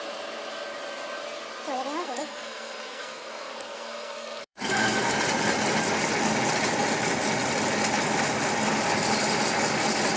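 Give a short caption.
Metal lathe running, its cutting tool turning a white plastic bushing: a steady machine hum with cutting noise.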